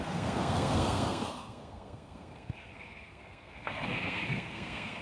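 Small sea waves washing up on a sandy beach: two swells of surf hiss, each rising and fading over about two seconds, the second starting a little over three and a half seconds in.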